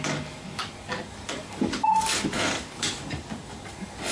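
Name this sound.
band instruments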